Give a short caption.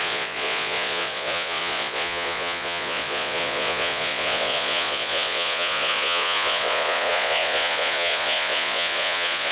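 Lionel O-gauge model passenger train running on FasTrack.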